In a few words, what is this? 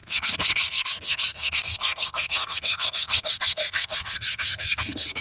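abrasive block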